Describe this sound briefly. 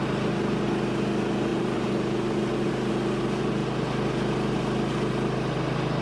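The engine of a Woodland Mills HM130MAX bandsaw sawmill running steadily at one even pitch while the band blade cuts through a large ponderosa pine log.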